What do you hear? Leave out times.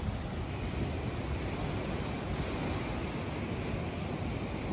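Ocean surf rushing with wind gusting across the microphone, a dense low rumbling noise that swells and eases.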